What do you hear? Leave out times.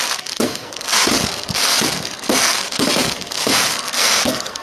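Professional display fireworks.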